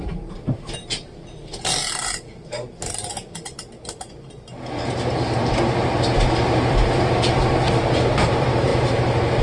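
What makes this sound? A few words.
air conditioner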